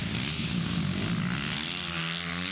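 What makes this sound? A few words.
dirt bike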